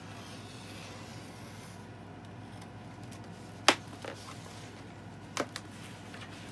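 Cardboard mailer box being cut open with a small blade and its flap pulled up: faint scraping, then a sharp snap about four seconds in and another about a second and a half later, over a low steady hum.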